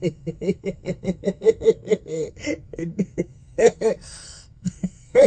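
A woman laughing: a long run of quick, even chuckles, about six a second, then a breath drawn in about halfway and louder laughs near the end.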